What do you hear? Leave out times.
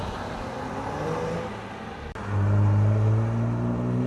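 Several cars taking a tight bend one after another, their engines revving up as they accelerate out of the corner and dropping back with gear changes. The sound switches abruptly from one car to the next several times.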